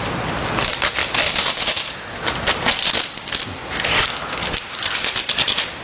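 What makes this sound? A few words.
wrapping paper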